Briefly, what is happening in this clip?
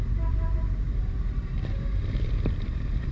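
Classic and custom cars driving slowly past one after another, a steady low engine rumble that swells louder late on as a loud car passes close.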